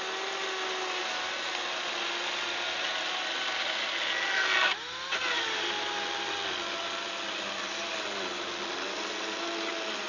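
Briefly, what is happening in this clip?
Makita battery-powered electric chainsaw cutting through a dense lodgepole pine log: a steady motor whine whose pitch sags as the chain bites into the wood and climbs again.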